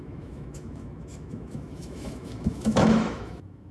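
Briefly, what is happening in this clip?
Low scraping and small knocks as a thin dust board is set in place.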